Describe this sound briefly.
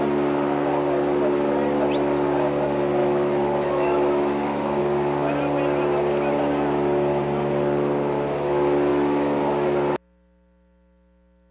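Loud, steady engine drone inside a military aircraft cabin, running with several steady tones layered together.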